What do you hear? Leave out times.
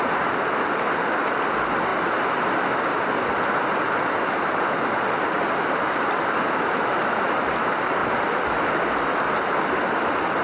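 Shallow river water babbling steadily over rocks and riffles.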